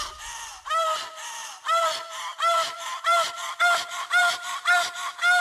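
A series of nasal, goose-like honks that come faster and faster. Each honk rises sharply in pitch at its start and then holds.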